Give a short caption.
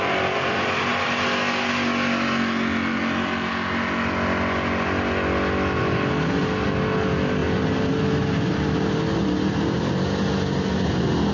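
Drag race car engines running steadily and revving at a drag strip.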